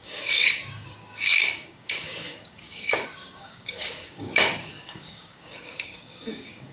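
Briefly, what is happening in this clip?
Kitchen knife cut through rolled-out maida dough and scraping across the rolling board, stroke after stroke.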